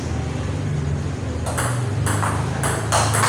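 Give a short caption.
Table tennis rally.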